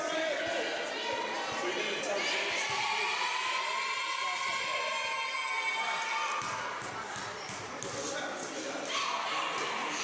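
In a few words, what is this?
basketball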